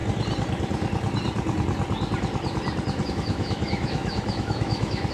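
An engine running steadily with a rapid low chugging. From about two seconds in, a quick series of short, high chirps repeats about four times a second.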